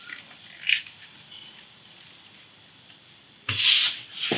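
A vinyl sticker being peeled from its backing with small scratchy crackles, then rubbed flat onto a fridge door by hand: a loud brisk rub a little before the end, followed by a shorter one.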